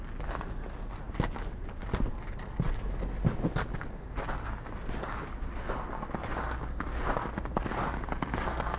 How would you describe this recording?
village Weyer, Villmar, walking around the church on frozen ground, -12°, (Sony PCM D50, Primo EM172)